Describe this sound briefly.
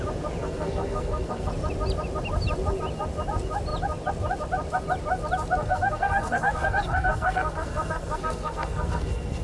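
Birds calling.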